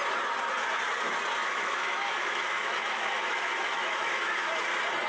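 ERF lorry's diesel engine running as it hauls a fairground load slowly past at close range, under the steady chatter of a crowd of onlookers.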